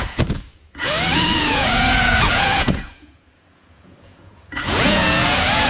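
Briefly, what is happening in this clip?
GEPRC Cinelog 35 cinewhoop quadcopter's motors and propellers whining in four bursts of throttle, the pitch gliding up and down, with short near-silent gaps where the throttle is cut.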